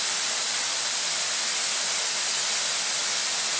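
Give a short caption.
Atlas Copco ZR 355 oil-free screw air compressor running.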